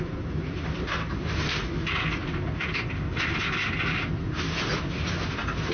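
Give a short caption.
Fast-forwarded workshop handling sounds: rapid, irregular clicks and clatters of small metal parts and tools being handled while a drill press table is taken apart.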